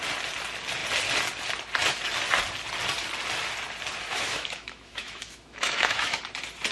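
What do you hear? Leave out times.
Packaging crinkling and rustling unevenly as packs of butcher's meat skewers are handled.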